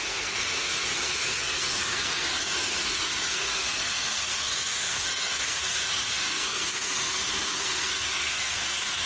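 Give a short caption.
Narrow-gauge coal-fired steam locomotive venting steam from the top of its boiler: a loud, steady hiss.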